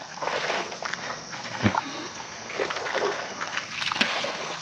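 Water lapping and sloshing close by at the surface, with scattered faint ticks, while a carp is played near the landing net.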